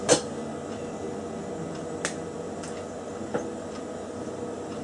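A few small sharp clicks of a screwdriver and metal parts being handled at a motorcycle ignition stator's wiring, against quiet room tone. The first click, about a third of a second in, is the loudest.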